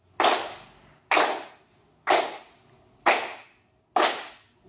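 A group of people clapping hands together in unison to a steady beat: six claps, about one a second.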